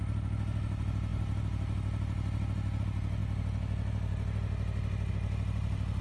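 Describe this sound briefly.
Yamaha MT-10's 998 cc crossplane inline-four idling steadily, its exhaust running through a de-cat link pipe.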